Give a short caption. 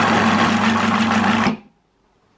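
Food processor motor running steadily, its blade churning hazelnuts that have already turned into a creamy nut butter.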